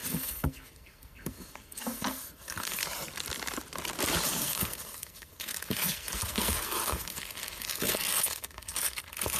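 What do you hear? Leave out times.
Clear plastic packaging bags crinkling and rustling in irregular handfuls while a new chainsaw and its parts are unwrapped, with an occasional sharp knock.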